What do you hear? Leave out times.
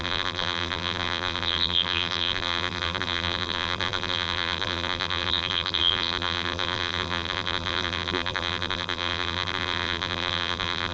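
Steady outdoor hiss.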